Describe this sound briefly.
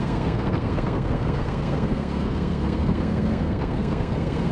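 Go-kart engine running at racing speed, heard from on board the kart with wind buffeting the microphone; the engine note climbs slowly in places as the kart accelerates.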